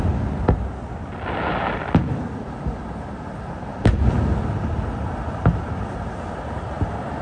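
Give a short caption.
Aerial firework shells bursting in the distance.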